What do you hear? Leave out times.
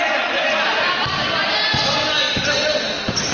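A basketball being bounced on a hard court during a game, with short repeated knocks, amid shouting voices of players and spectators, echoing in a large sports hall.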